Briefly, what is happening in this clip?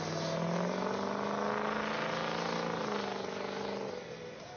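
2005 Ford F-250's 6.0L Power Stroke turbo diesel with a full MBRP exhaust, accelerating away, with the turbo whistle climbing steadily in pitch over the engine note.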